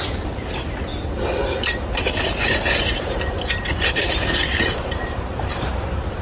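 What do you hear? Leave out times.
Eating utensil scraping and clinking against a metal food container.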